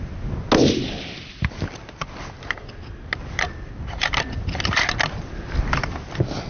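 A single hunting-rifle shot about half a second in, sharp and loud with a short fading tail, fired at a pronghorn buck. Scattered sharp clicks and knocks follow over low wind rumble.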